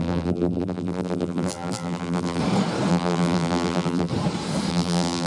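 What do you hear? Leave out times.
Blackpool heritage tram rolling past on street track: a steady rumble that builds as it draws close.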